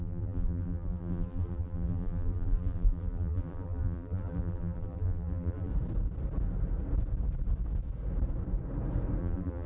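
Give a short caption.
Cabin noise of a 2011 Toyota RAV4 cruising: a steady low rumble of road and tyre noise, with the 2.0-litre four-cylinder engine running evenly under it.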